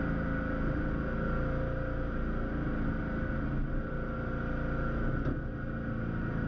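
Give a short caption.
Cub Cadet LTX1050 lawn tractor engine running steadily under load while plowing snow.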